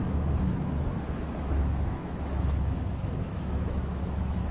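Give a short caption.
A motor engine running steadily, its pitch stepping up and down a few times, over wind noise on the microphone.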